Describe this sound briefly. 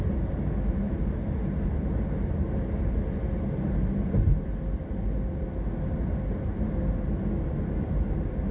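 Steady road noise of a car driving at speed: low engine and tyre rumble with a faint steady hum, and a few brief thumps from the road.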